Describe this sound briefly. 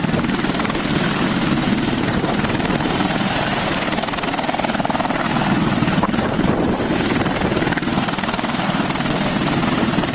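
AgustaWestland Apache AH Mk.1 attack helicopter on the ground with its rotors turning, its twin Rolls-Royce Turbomeca RTM322 turboshaft engines and main rotor running steadily at close range.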